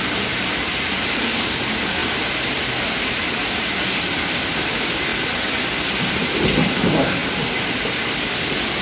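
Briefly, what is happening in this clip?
A steady hissing noise with no change in level, broken by a few brief soft knocks.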